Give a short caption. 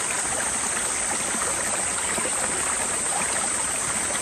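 Steady rushing of a flowing stream, with a fine, even splashing hiss that holds constant throughout.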